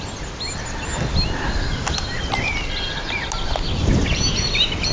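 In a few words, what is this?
birds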